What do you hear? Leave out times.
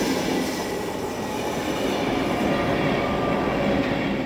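Passenger train passing at speed close by.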